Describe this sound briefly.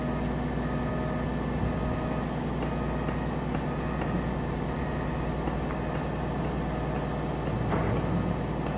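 Volvo EC220EL excavator running steadily while its hydraulic elevating cab is raised, with a few short knocks along the way.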